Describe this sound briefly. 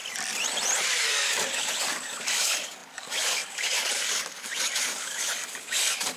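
Arrma Senton 3S BLX RC short course truck driving. Its brushless motor and gears whine up and down repeatedly as the throttle is worked, with frequent clicks and knocks as it bounces over rough ground.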